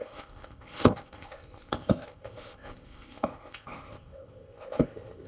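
Handling of camera packaging: paper wrapping rustles and items knock lightly against the cardboard box and desk, with several sharp taps, the loudest about a second in.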